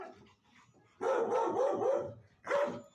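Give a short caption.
Dogs in shelter kennels barking.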